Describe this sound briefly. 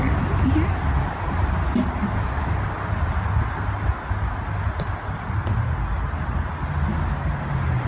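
Steady outdoor background noise with a low rumble, broken by a few sharp clicks.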